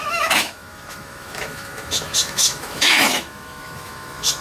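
Andis electric dog clipper running with a steady buzz as it trims the hair on a dog's face. There is a short wavering whine at the start and a louder noisy burst about three seconds in.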